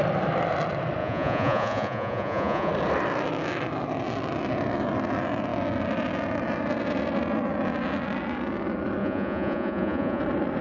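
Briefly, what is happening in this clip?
Lockheed Martin F-22 Raptor's twin Pratt & Whitney F119 turbofan jet engines making loud, continuous jet noise during a display flypast.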